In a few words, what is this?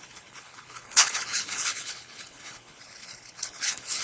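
scissors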